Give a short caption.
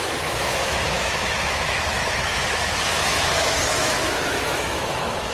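Two coupled TGV Duplex double-deck high-speed trainsets passing.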